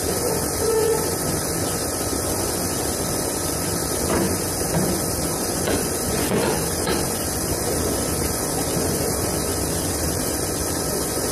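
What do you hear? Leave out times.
Steady hum and hiss of workshop background noise.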